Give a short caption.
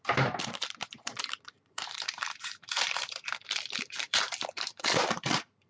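A trading-card hobby box's packaging being torn open and handled: irregular rips, crinkles and crackles in quick succession, as a sealed mini box is taken out and opened to reach the cards.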